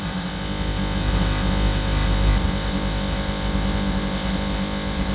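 Steady low electrical mains hum with a stack of fainter, higher buzzing overtones.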